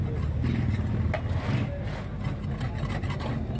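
Steady low rumble from the handmade ice-cream setup, with light scraping and a knock or two as the vendor works the inside of the metal ice-cream pot.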